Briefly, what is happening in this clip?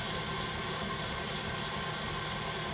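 KitchenAid Artisan stand mixer running at medium-high speed, its wire whisk whipping heavy cream.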